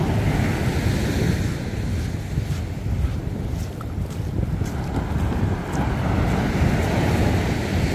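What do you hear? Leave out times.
Small waves breaking and washing up a sandy beach in repeated surges, with wind buffeting the microphone.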